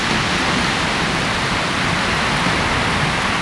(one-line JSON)
{"title": "石朗, Lüdao Township - sound of the waves", "date": "2014-10-30 12:40:00", "description": "sound of the waves\nZoom H2n MS +XY", "latitude": "22.65", "longitude": "121.47", "altitude": "8", "timezone": "Asia/Taipei"}